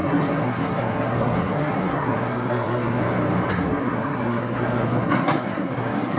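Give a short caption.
Axelson 14 x 30 inch heavy-pattern geared-head lathe running steadily, its headstock gears giving a constant hum of several steady tones, with a few sharp clicks along the way.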